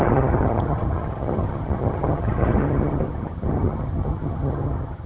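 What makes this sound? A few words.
thunder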